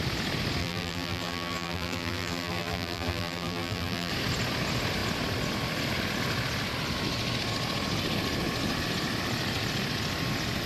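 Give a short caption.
Mi-35 military helicopter running on the ground: a steady, loud rotor and turbine noise with a faint high whine over it.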